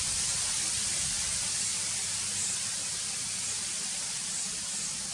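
Steady outdoor hiss with a low rumble underneath, typical of wind on the microphone. A couple of faint high chirps come through, about two and a half seconds in and again about four and a half seconds in.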